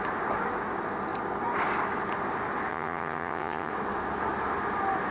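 Electric commuter train standing at a platform with its doors open: a steady hum and whir from its on-board machinery, with a few faint clicks.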